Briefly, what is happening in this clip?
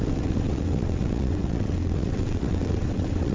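Harley-Davidson Low Rider S's Milwaukee-Eight 117 V-twin running steadily at highway cruising speed, its pitch and level unchanging, with wind rushing over a helmet-mounted microphone.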